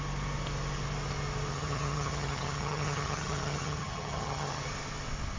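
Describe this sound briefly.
1989 Mazda B2600's 2.6-litre fuel-injected four-cylinder engine idling steadily.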